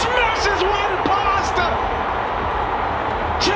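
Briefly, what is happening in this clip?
Football stadium crowd: a dense, steady mass of voices with many individual shouts rising and falling over it, and scattered sharp cries.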